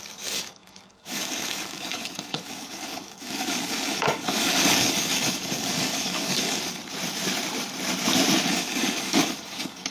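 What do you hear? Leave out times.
Crinkling and rustling of plastic packaging being handled.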